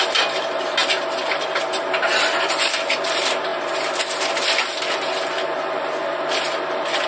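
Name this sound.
cooking pot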